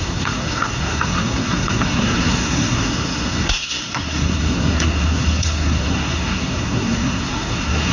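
Plastic parts of a car rearview mirror housing being clicked and fitted together by hand: a few light clicks, then one sharp snap about three and a half seconds in, over a steady factory hum.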